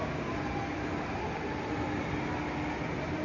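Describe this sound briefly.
Steady ambient din of a large shopping-mall atrium: a constant rushing noise with faint steady tones that come and go.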